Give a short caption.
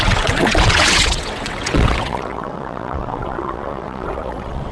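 Kayak paddle strokes splashing in lake water.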